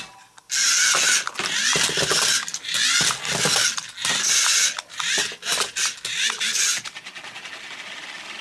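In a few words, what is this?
toy car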